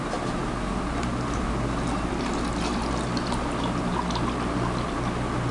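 Milk pouring from a carton into a plastic measuring jug, over a steady background hum.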